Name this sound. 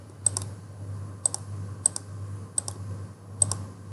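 computer mouse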